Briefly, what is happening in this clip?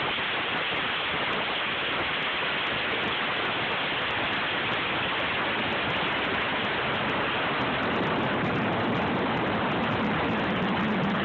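A motorcycle at highway speed, heard from the rider's seat: a steady rush of wind over the microphone with the engine note underneath.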